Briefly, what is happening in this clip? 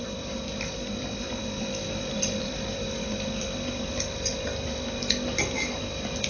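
A metal fork clicking and scraping against a ceramic bowl of potatoes: light scattered clicks.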